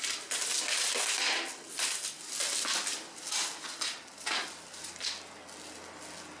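Footsteps crunching and scraping on rubble and litter over a concrete floor in a small enclosed room, a dozen or so irregular steps about two a second, dying away into a faint low hum near the end.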